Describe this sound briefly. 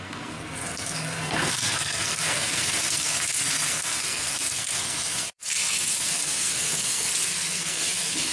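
Ghee sizzling on a hot tawa as it is brushed over a paratha frying on the griddle.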